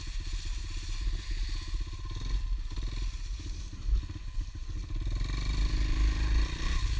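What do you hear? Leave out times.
Honda CRF110 pit bike's small single-cylinder four-stroke engine running as it is ridden along a trail, easing off and picking up now and then.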